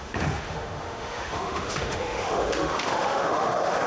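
Skateboard wheels rolling on concrete, growing steadily louder as the board approaches, with a sharp knock about half a second in.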